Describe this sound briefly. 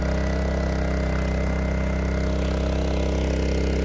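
Small Honda petrol generator engine running at a steady speed, supplying current for electrofishing.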